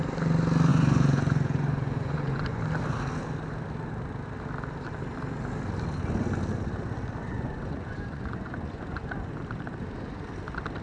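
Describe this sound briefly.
Vehicle travelling along a paved road: steady engine and road noise with wind on the microphone.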